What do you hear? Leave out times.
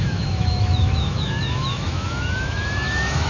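Electric motor and propeller of a 1500mm foam RC Cessna 182 in flight.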